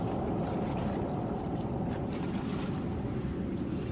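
Steady wind rumble on the microphone over open water, with small waves lapping faintly against a canoe.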